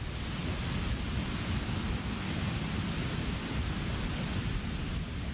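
Wind buffeting the microphone: an unsteady low rumble under a steady rushing hiss.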